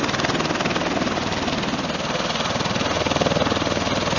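MV-22 Osprey tiltrotor running on the ground in helicopter mode, its proprotors turning with a rapid, steady beat of the blades.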